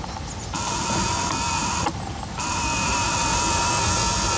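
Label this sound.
camera zoom motor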